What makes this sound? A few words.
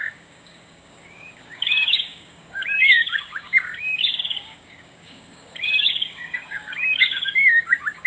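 bird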